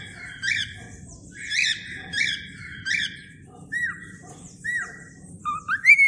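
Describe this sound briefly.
Cockatiel calls: a steady run of short chirps and warbled whistles in quick phrases.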